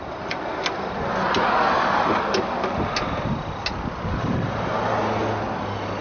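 Another car passing nearby: its tyre and engine noise swells and fades, with a low engine hum toward the end. A few light clicks sound in the first half.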